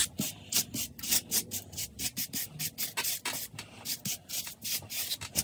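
Distress ink pad (Aged Mahogany) rubbed back and forth over damp, crumpled paper: a quick run of soft scratchy rubbing strokes, several a second, as the ink is worked into the creases.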